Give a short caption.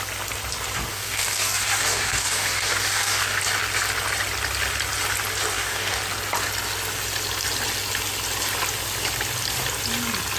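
Pakora batter deep-frying in hot oil in a pan.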